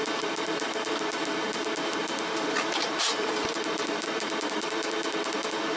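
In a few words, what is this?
angle grinder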